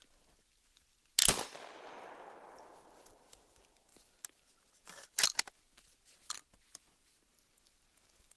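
A single shot from a Cobray Terminator 12-gauge shotgun about one and a half seconds in, its echo dying away over the next couple of seconds. A few sharp clicks follow a few seconds later.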